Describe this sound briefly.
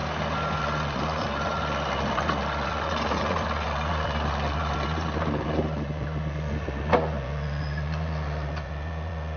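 Takeuchi TL130 compact track loader's diesel engine running steadily as the machine moves.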